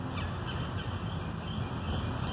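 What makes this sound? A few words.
songbird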